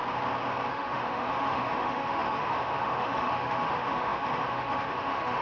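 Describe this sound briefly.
Steady machine hum: a constant drone with a fainter, higher steady tone over a haze of noise.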